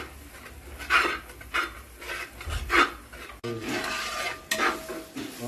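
A spoon scraping and stirring in a cooking pan in repeated strokes about once a second, with one longer scrape about three and a half seconds in, as some of the tomato-masala gravy is scooped out to be ground.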